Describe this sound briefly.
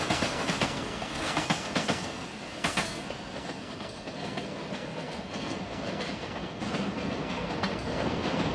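Container freight train passing at speed, its wagon wheels clattering over rail joints in a quick, uneven run of clicks.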